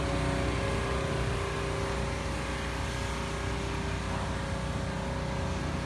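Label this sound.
engine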